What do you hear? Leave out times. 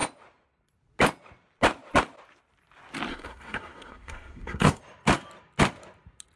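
Pistol fired rapidly, about two dozen shots in singles and quick pairs.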